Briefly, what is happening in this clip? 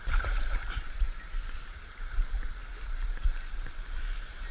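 Shallow stream running steadily over stones, with water sloshing around hands held in the current and a low rumble of the body-worn camera being jostled.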